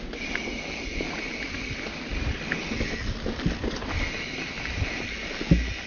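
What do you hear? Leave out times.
Mountain bike ridden down a rough dirt trail: knocks and rattles of the bike over ruts and rocks.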